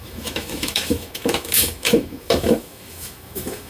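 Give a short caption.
A black plastic measuring spoon and a plastic mixing bowl being handled, making a string of light clicks and knocks.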